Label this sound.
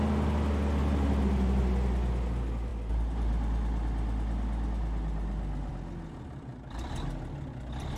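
truck engine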